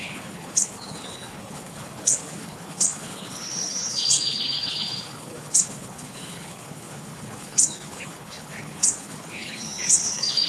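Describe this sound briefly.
Background track of birdsong.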